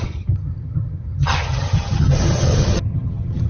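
Shower water spraying, a loud steady hiss that starts suddenly about a second in and cuts off a little over a second and a half later.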